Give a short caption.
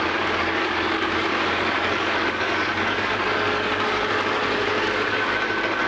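Tractor diesel engine running steadily under way, its pitch rising and falling slightly as the engine speed shifts.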